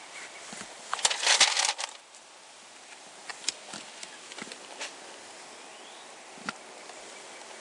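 Rustling and clicking handling noise on a body-worn camera, with clothing brushing over the microphone. There is a loud burst of clatter and rustle about one and a half seconds in, then scattered single clicks over a steady outdoor hiss.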